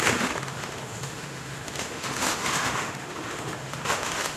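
Plastic Maggi instant-noodle packet crinkling softly in the hands, a few brief rustles as the noodle blocks are tipped out into the pan.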